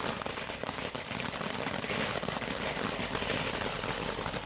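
Small ground fountain firework burning: a steady hiss of sparks with dense crackling.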